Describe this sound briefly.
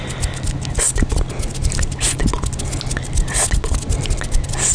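Close-miked ASMR mouth and hand sounds: a rapid, irregular stream of crisp clicks and pops with a few short hisses, the hands flicking and plucking right at the microphone.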